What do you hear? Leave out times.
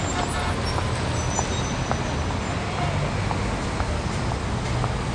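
Street ambience: a steady low traffic rumble with an even hiss, dotted with faint short ticks and thin high chirps.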